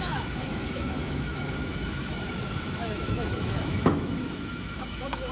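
Injection molding machine running in a factory: a steady hum and hiss, with a sharp clunk a little over three and a half seconds in and a lighter click shortly before the end.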